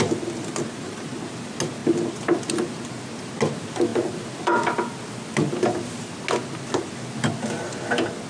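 Ribbon cable connectors being pulled off the pin headers of an LED display's hub card: a dozen or so small plastic clicks and knocks at irregular intervals, the loudest a little past halfway.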